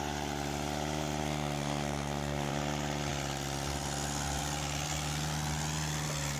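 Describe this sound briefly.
Mahindra 575 DI tractor's four-cylinder diesel engine labouring under heavy load as it tows a full trolley uphill, a steady drone.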